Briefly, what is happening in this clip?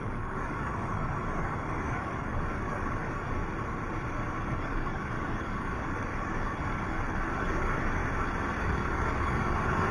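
Yamaha Mio i 125 scooter's single-cylinder engine running while riding in slow city traffic, its note rising and falling with the throttle, under steady wind and road rush.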